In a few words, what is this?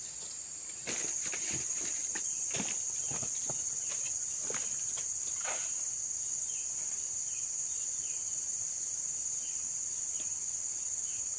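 insects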